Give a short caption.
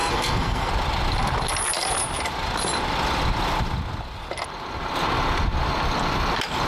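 A faint low hum.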